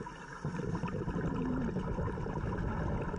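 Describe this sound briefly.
Scuba diver breathing through a regulator underwater.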